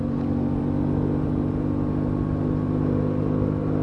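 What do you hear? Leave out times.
Aprilia Tuono 660's parallel-twin engine running under way.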